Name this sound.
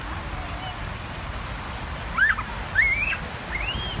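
outdoor ambience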